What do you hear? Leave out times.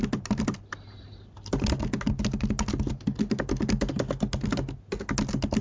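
Typing on a computer keyboard: quick, irregular runs of keystrokes.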